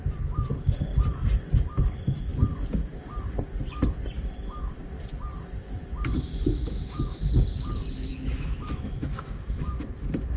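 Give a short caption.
Hand screwdriver driving screws into a car's plastic centre console: irregular clicks, knocks and scraping as the screws are turned.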